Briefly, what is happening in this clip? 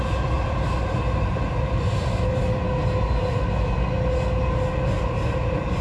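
Dubai Metro train running on the elevated track, heard from inside the car.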